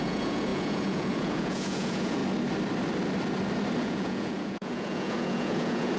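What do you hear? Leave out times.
Madrid Metro Line 3 train braking to a stop at the platform.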